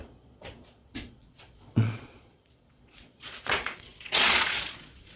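Dry stalks and leaves crunching and rustling. A few light clicks and knocks come first, then loud crunching bursts about three and a half seconds in.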